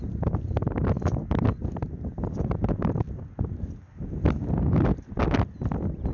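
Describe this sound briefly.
Footsteps crunching on gravel and dry grass as someone walks, with wind rumbling on a phone microphone.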